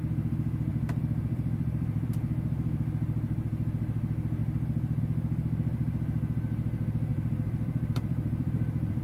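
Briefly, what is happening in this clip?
Mack CXU613 truck's diesel engine idling steadily, heard from inside the cab, with a few faint clicks.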